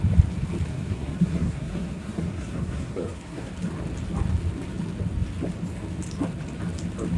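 Heavy rain hitting a car, with many scattered drop ticks over a steady low rumble of the car travelling through the downpour.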